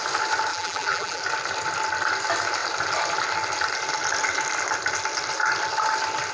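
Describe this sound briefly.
Besan-and-maida-battered soya-chunk kababs sizzling in hot oil in a kadhai, a steady crackling fry, while they are lifted out with a steel slotted spoon.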